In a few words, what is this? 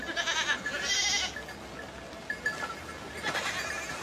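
goat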